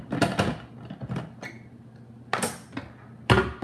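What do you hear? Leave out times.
Plastic clicks and knocks, irregular and spread throughout, from a Ninja blender's pitcher and lid being handled and set on its motor base; the blender is not running.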